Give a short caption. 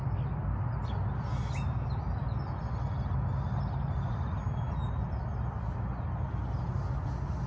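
Steady low rumble of outdoor morning ambience, with faint bird calls and chirps scattered over it.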